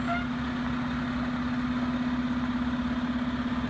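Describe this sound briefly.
Diesel engine of a tractor-drawn aerial ladder fire truck running at low speed as the truck creeps through a tight turn, a steady hum that grows gradually louder as it comes closer.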